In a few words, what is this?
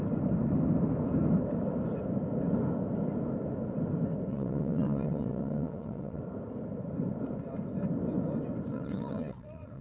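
wind noise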